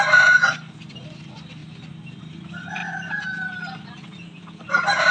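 Roosters crowing: two loud, harsh crows about five seconds apart, with a fainter call between them, over a steady low hum.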